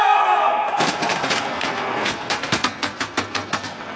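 A loud yell, then a quick run of sharp knocks, about five a second for some three seconds: hockey sticks banged against the rink boards and ice by players at the bench in celebration.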